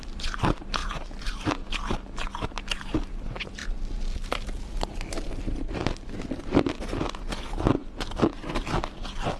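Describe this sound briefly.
A person biting and chewing a mouthful of shaved ice mixed with hard ice chunks: a dense, continuous run of crisp crunches.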